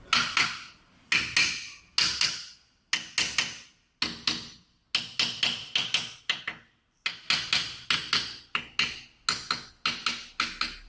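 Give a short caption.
Hammer tapping crankshaft main bearing caps down into their seats on a bare engine block.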